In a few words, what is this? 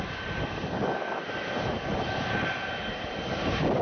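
airplane engine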